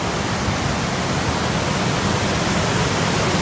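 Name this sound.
waterfall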